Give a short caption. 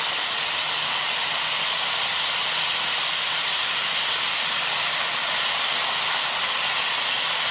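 HO-scale model freight trains rolling past on track, a steady hiss of many small wheels running on the rails with the locomotives' motors.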